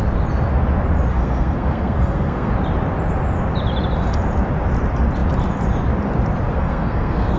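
Small songbirds chirping and calling in short scattered notes over a steady low rumble, which is the loudest sound throughout.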